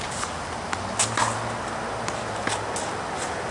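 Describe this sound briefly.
Tennis ball struck by a racket on forehands and bouncing on a hard court: a few sharp pops.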